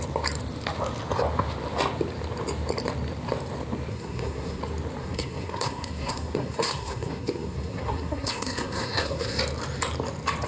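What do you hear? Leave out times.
Close-miked eating of rice and spicy meatballs by hand.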